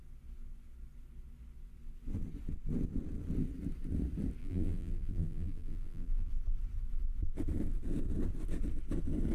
Sound effects > Other
I wanted to have a sample of a traditional scratching, brushing trigger that ASMRtists could loop, layer, and use (as well as anybody else, of course!) If you'd like them- I have some recommendations on using it for ASMR and relaxation oriented stuff! Using it as-is as a mono track is great, but I think it gets extra tingly when you layer it onto two tracks, offset the timing by anywhere from seconds to minutes, and set one track to 90% L and the other the 90% R (90% gets you a 'closer' sound with this than 100% L/R panning!) Would love to hear anything you use this in, but not required!